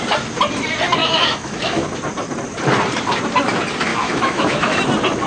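Goats bleating as several of them clatter down a wooden plank ramp, their hooves knocking on the slats.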